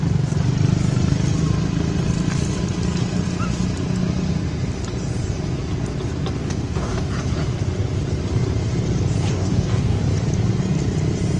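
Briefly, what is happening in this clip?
A steady low outdoor rumble, even and without any pitched engine note, with a few faint short high chirps over it.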